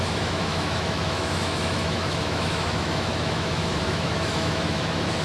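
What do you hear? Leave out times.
Steady background noise with no speech: an even hiss with a low electrical hum and a faint steady higher tone, the room tone and sound-system noise of the talk recording.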